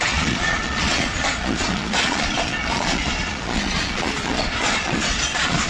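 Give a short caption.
Passenger coaches of a departing Pakistan Railways express rolling past, their wheels clattering irregularly over the rail joints with a steady rumble underneath.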